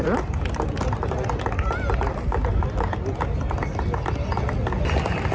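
Scattered applause from a small group: many irregular hand claps at an even, moderate level, over faint background murmur.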